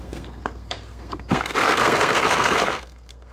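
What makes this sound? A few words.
plastic bottle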